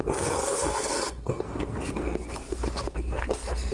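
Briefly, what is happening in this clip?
Close-miked eating of spicy instant cup noodles: loud slurps of noodles with wet chewing between them.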